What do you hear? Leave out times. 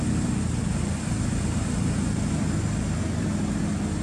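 SW20 Toyota MR2's swapped-in turbocharged 3S four-cylinder engine, with a TRUST T67 turbo, idling steadily.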